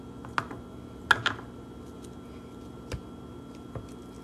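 About five light, scattered clicks and taps of a measuring cup and containers being handled while shredded parmesan substitute is scooped and tipped into a food processor bowl, over a low steady room hum.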